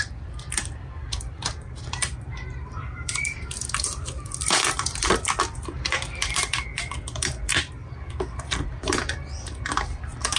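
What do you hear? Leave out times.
Protective plastic film being picked at with fingernails and peeled off a new Samsung Galaxy Z Flip 3: a run of small sharp clicks and crinkles.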